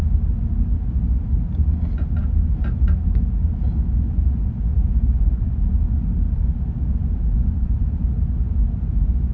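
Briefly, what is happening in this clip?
Steady low background rumble of room noise picked up by the recording microphone.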